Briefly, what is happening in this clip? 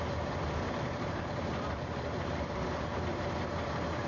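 Drag-racing car engines, a Plymouth Duster's among them, idling loudly and steadily while the cars sit staged at the starting line.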